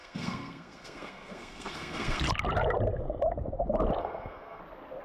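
Cave pool water splashing and gurgling as a caver lowers his face into a flooded sump. About two seconds in it swells into loud, muffled bubbling for about two seconds, then eases back to lighter splashing.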